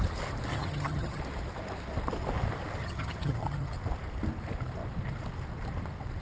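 Choppy tidal-surge water splashing and lapping against a stand-up paddleboard, many small irregular splashes over a low rumble of wind on the microphone.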